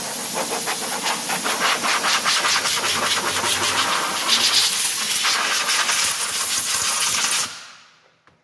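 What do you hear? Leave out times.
Langmuir Systems MR-1 CNC mill cutting an aluminium part, a steady whine of several tones.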